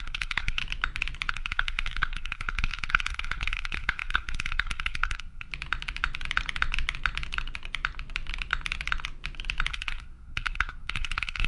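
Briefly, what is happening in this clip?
Fast, continuous typing on a TKD Cycle7 mechanical keyboard built with linear switches, an aluminium plate and plate and case foam: a rapid stream of key clacks, broken by a few brief pauses.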